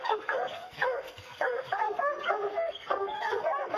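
A pack of bear hounds baying and yelping together at the foot of a tree, many voices overlapping without a pause. This is tree barking: the hounds are holding a black bear up the tree.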